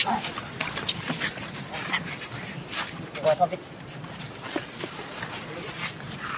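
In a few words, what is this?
monkey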